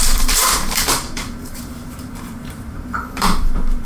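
Trading cards being handled and slid against each other: a sharp tap at the start, crisp rustling and clicking for about a second, then another brief rustle about three and a half seconds in.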